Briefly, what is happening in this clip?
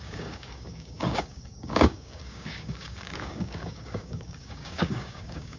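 A large cardboard shipping box being opened by hand: its flaps and packing crinkle and scrape, with irregular sharp knocks and crackles.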